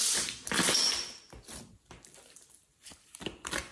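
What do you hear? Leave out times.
Hands squeezing, folding and stretching a large lump of green slime, making sticky squelches and clusters of sharp clicking pops in irregular bursts, with short pauses between handlings.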